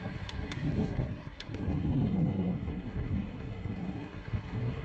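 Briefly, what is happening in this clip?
Wind rumbling on the microphone in an open fishing boat, with scattered clicks and knocks from handling a spinning rod and reel.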